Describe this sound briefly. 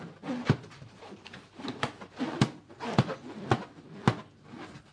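Hands squeezing and rubbing an inflated latex balloon.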